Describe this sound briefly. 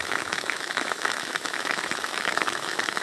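Rain falling steadily: an even hiss of many small drops.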